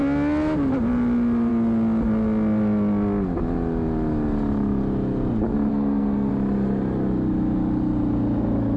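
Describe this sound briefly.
Superbike engine pulling hard under full throttle.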